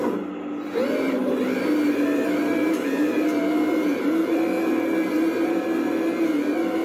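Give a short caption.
Radio-controlled Volvo excavator model running, a steady mechanical whine with a hum beneath it whose pitch wavers as the boom and arm move.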